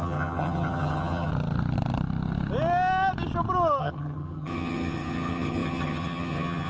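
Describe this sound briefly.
Dirt bike engines: a motorcycle running close to the microphone with other trail bikes heard on the hill.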